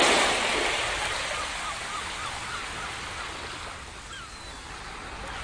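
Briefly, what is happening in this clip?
Surf on a beach.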